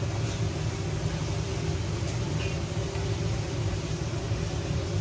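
Steady low mechanical hum of a running machine, even and unbroken.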